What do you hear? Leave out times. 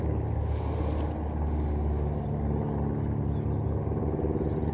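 Distant piston-engined biplanes droning steadily in formation.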